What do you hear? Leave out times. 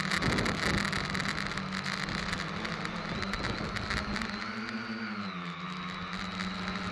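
SK450KK2 quadcopter's four brushless motors and propellers whirring, heard from the camera on board the craft.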